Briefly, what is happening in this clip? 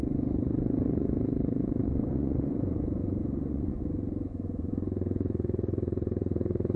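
Dirt bike engine running steadily while being ridden.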